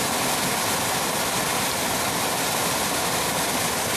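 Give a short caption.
Triberg waterfall's cascade pouring over rocks: a loud, steady rush of falling water.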